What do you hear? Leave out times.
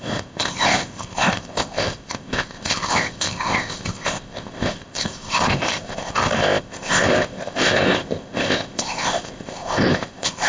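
Hard frozen coloured ice being bitten and chewed, a dense run of sharp, crackling crunches.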